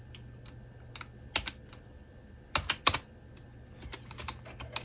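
Computer keyboard being typed on: a few scattered key presses, a louder group of three about two and a half seconds in, then a run of lighter, quicker keystrokes near the end.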